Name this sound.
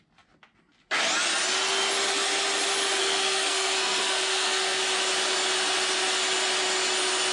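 belt sander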